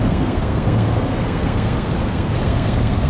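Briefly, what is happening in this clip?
Steady rush of wind on the microphone mixed with ocean surf breaking along the beach.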